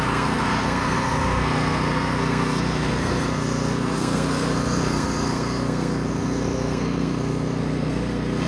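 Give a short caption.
Align T-Rex 450 XL CDE electric RC helicopter flying at a distance: a steady buzz of its rotor and electric motor, a hum of several low tones that hold their pitch.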